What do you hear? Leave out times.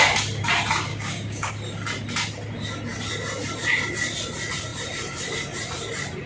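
A small stick scraping and rubbing adhesive around a metal ring set in an engine cylinder head, in a few short strokes.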